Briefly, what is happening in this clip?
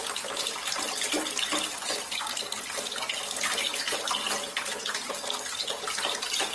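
Kitchen tap running into a sink, its stream splashing onto a plate.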